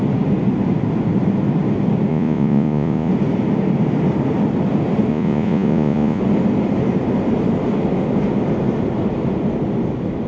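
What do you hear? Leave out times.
Freight train of loaded double-deck car-carrier wagons rolling past: a steady rumble of wheels on rail that grows louder, holds.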